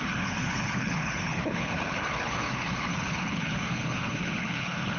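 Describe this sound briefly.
Boeing C-17A Globemaster's four turbofan engines running on the ground.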